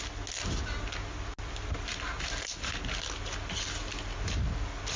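White slime being kneaded, pressed and stretched by hand, making irregular sticky pops and crackles over a low steady hum.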